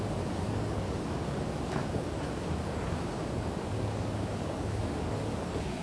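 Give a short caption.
Steady rushing roar of a waterfall.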